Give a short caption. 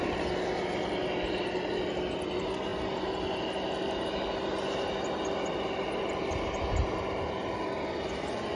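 Traxxas TRX6 RC crawler's electric motor and drivetrain whining steadily at crawling speed, the pitch creeping up slowly as the throttle changes, with a few low knocks as it bumps over the ground.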